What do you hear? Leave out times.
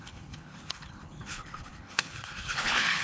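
Daiwa Laguna baitcasting reel being cranked on a lure retrieve: a steady mechanical whirr with small clicks.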